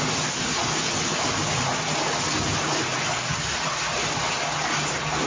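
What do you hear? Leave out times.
Water pouring steadily out of a tipped glass aquarium into a bathtub, with a few knocks.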